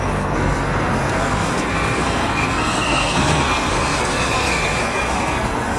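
Radio-controlled scale crawler's small electric motor and gears whining faintly as it creeps through grass. The wavering whine comes in about two seconds in and fades near the end, over a steady low background hum.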